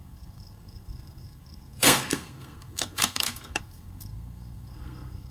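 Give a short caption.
Shots from a RimX bolt-action .22 LR target rifle firing match rimfire ammunition.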